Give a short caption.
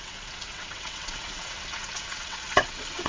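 Diced raw chicken breast frying in hot oil and spice paste in a frying pan, a steady sizzle.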